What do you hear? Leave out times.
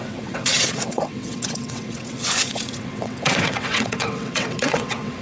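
Irregular rustling and crackling with scattered sharp clicks and knocks, from a cable being pushed by hand through plastic pool plumbing and dry brush.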